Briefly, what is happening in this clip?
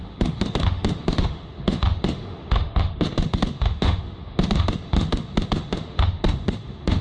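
Aerial fireworks fired in rapid succession.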